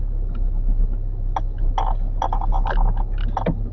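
Low steady hum of a Volkswagen Beetle driving, heard from inside the cabin, with scattered irregular clicks and light knocks.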